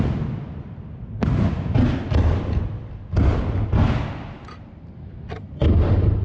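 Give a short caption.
Aerial fireworks display going off: about ten sharp bangs at irregular intervals, some in quick pairs, each dying away slowly in a rumbling tail.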